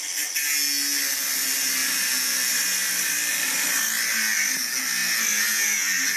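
Milwaukee M18 cordless 4½-inch cut-off grinder (2680-20) with an abrasive cut-off wheel cutting through half-inch steel rebar: a loud, high-pitched grinding that starts as the wheel bites, about half a second in, over the motor's whine. Near the end the motor's pitch sags as the wheel is pushed hard into the cut.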